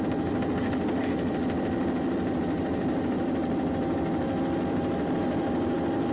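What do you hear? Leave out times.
Steady engine drone of the aircraft carrying the camera, heard from inside its cabin, holding the same level and pitch throughout.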